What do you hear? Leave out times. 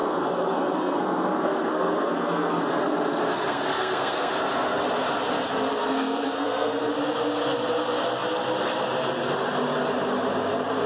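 A pack of NASCAR Cup Series stock cars, V8 engines at racing speed, running together in a loud steady drone.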